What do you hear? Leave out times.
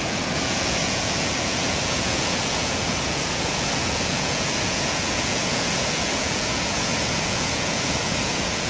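Floodwater rushing through a swollen creek and a concrete flood-control channel.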